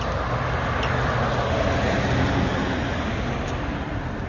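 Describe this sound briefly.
A road vehicle passing by.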